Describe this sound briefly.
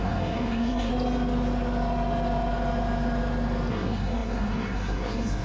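Steady hum and fan noise from the recording computer, holding a few constant tones.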